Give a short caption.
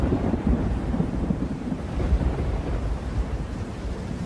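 Rain with low rumbling thunder, a dense steady wash of noise.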